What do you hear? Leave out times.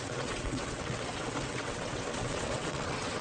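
Torrential rain falling steadily, a dense even hiss.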